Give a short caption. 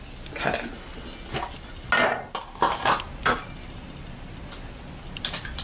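A glass candle jar being handled on a table: a scattered string of short light clinks and knocks.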